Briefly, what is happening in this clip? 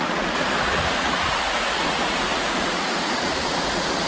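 Steady rush of water from a small waterfall and a shallow stream running over rocks.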